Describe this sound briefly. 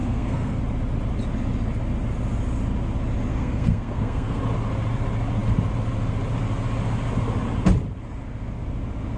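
Semi-truck diesel engine idling, heard from inside the cab as a steady low drone. A few sharp clicks or knocks stand out over it.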